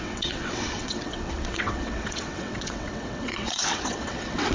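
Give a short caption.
A person biting and chewing loaded tortilla-chip nachos close to the microphone, with irregular crisp crunches of the chips.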